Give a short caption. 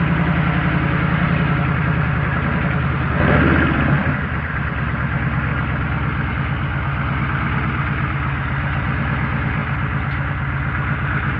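Yamaha XVS1300A Midnight Star V-twin idling steadily through a Vance & Hines Pro Pipe 2-into-1 exhaust.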